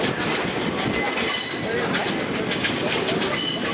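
Steel wheels of a steam-hauled excursion train rumbling steadily along the rails. A high-pitched wheel squeal swells about one and a half seconds in and again near the end, the flanges grinding on the curving canyon track.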